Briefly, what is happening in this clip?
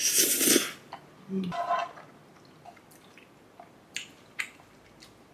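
A person eating instant stir-fried ramen noodles close to the microphone, chewing and slurping.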